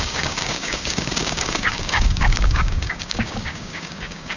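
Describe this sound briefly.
Small dog's paws patter and crunch through dry leaves and wood chips as it runs fast, a quick run of short rustling crackles.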